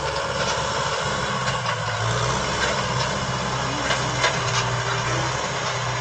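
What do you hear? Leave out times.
Kubota M6040 tractor's four-cylinder diesel engine running steadily under load while pulling a disc harrow through dry ploughed soil. A few sharp clicks are scattered through the steady engine sound.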